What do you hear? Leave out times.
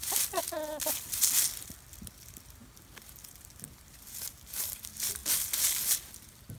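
A rooster scratching and pecking in dry leaf litter: crackling, crunching rustles of dry leaves in two spells.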